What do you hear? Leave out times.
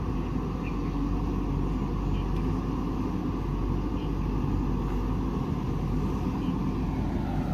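JCB 3DX backhoe loader's diesel engine running steadily under load as the backhoe arm digs soil and swings it over to a dump truck.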